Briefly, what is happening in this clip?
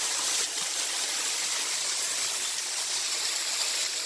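Steady rush of a small waterfall and the stream water running over rock.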